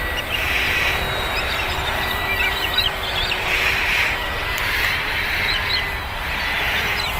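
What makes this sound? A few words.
RC airplane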